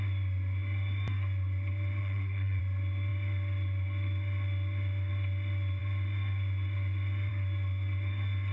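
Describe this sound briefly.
Tracked Kanga Kid mini skid steer's engine running loudly at a steady speed, heard close up from on the machine, with an even low hum and only small dips in level.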